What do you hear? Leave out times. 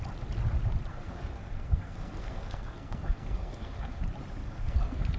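Wind rumbling and buffeting on the microphone, with lake water lapping and trickling in small splashes.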